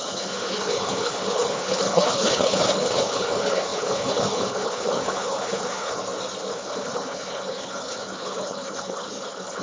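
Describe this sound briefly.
Water rushing out through the opened relief valve of a hand pressure-test pump back into its tank, letting the pressure off a water line that has just passed its leak test.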